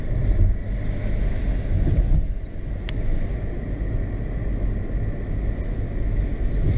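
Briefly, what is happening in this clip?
Car being driven, heard from inside the cabin: a steady low rumble of engine and tyres on the road, with gusts of strong wind buffeting the car and varying the loudness.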